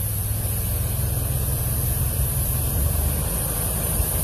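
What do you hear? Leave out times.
Water hissing out of a burst high-pressure pressure-washer hose as the jet sprays from the split, over the steady drone of the washer's engine and pump. The hose has blown out under pressure.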